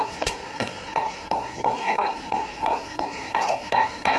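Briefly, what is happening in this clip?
Pestle pounding chili, garlic and herbs in a mortar.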